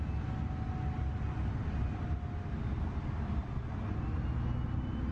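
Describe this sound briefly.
2002 Gillig Advantage transit bus with a Cummins ISC diesel and Voith 864.3E automatic transmission, driving and heard from inside the bus.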